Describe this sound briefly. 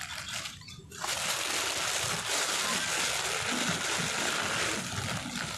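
Thin plastic bag crinkling and rustling as hands work inside it, with a couple of brief pauses.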